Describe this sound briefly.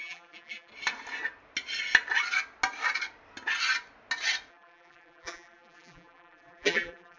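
A metal spoon scraping chicken masala out of a metal pan in a quick run of short rasping strokes.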